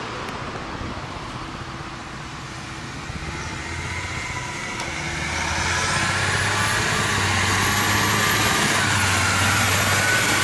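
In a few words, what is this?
tractor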